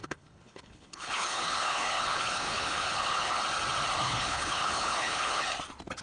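Handheld electric hot air gun switched on and blowing steadily for about four and a half seconds, then switched off, drying a fresh coat of paint. A few light knocks of handling come before it starts and after it stops.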